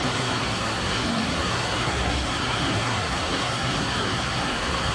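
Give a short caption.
Steady room noise: an even hiss with no pauses.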